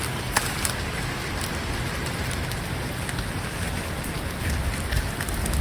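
Steady rain falling on water and leaves: an even hiss with scattered sharp drop ticks over a low rumble that grows a little near the end.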